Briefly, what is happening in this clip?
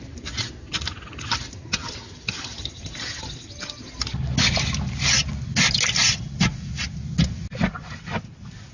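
Hands digging and scraping in wet mud, with small squelches and drips.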